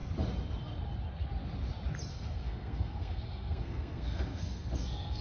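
Small songbirds chirping and calling in short notes, with a quick trill of repeated notes near the end, over a steady low rumble.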